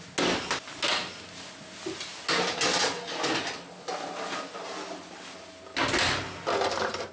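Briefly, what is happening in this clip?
Metal baking tray of chestnuts slid onto and pulled off a wire oven rack, with the oven door opening and shutting: a series of separate clanks and knocks.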